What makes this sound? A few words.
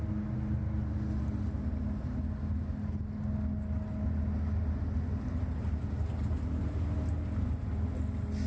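ship engine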